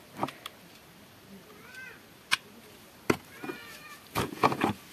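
Sharp clicks and knocks of a plastic cordless-drill battery pack and charger plug being handled and pushed together. Between them, a few faint short meows, each rising and falling in pitch, about two seconds in and again near four seconds.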